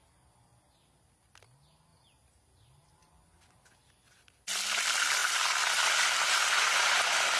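Grubs deep-frying in hot oil in a wok, a loud steady sizzle that starts abruptly about four and a half seconds in. Before it, only a few faint clicks.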